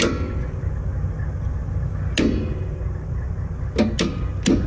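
Heavy machine's engine idling with a steady low rumble. Five sharp clicks sound over it, two of them close together near the end.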